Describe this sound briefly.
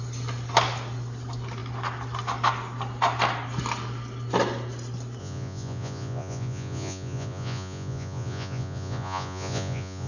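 Jack Russell Terrier puppies moving about on towels.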